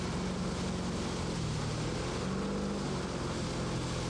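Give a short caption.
Motorboat engine running steadily while towing an inflatable tube, over a rush of wake water and wind.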